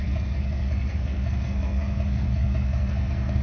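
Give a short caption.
Classic car engine idling with a deep exhaust rumble.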